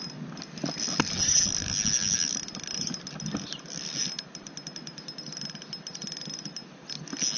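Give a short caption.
Spinning reel being cranked to retrieve a lure, its gears giving a fast, fine ticking whir.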